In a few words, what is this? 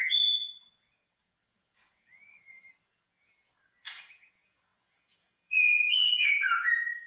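songbird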